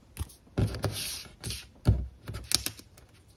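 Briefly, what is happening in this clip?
Trading cards and plastic card sleeves being handled: irregular short rustles and scrapes.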